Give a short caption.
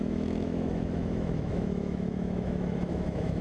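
Dirt bike engine under the rider accelerating through the gears.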